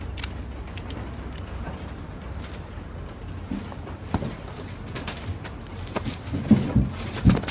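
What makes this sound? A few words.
police siren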